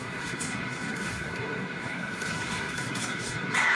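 Goffin's cockatoo rummaging beak-first through a trash can full of chewed wood chips: faint rustling and light clicks of the chips. A voice cuts in near the end.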